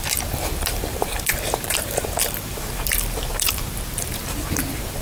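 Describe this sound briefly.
Close-miked eating sounds of fried rice.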